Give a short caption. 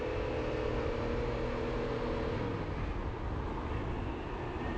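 Yamaha MT-07's parallel-twin engine running at a steady cruising pitch over wind and road rush.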